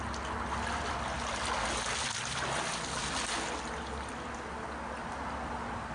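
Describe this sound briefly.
Water splashing from a swimmer doing front crawl, in several bursts of strokes with quieter stretches between.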